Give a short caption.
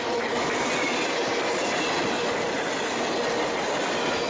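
Freight train of tank cars passing close by at speed: a loud, steady noise of wheels on rail, with faint steady ringing tones above it.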